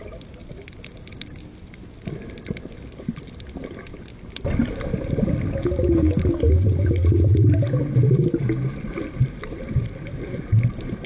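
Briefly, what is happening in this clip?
Underwater sound picked up by a camera held beneath the surface.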